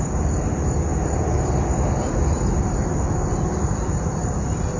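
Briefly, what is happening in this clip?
Steady high-pitched chorus of crickets trilling without a break, with a low rumble underneath.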